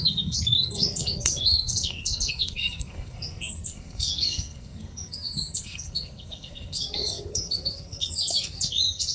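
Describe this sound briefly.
Several songbirds chirping and singing in quick, overlapping phrases.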